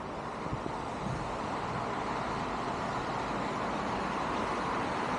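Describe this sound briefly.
Steady road traffic noise.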